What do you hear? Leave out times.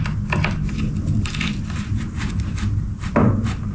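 Hand tools and parts worked on a Husqvarna 455 Rancher chainsaw on a metal workbench.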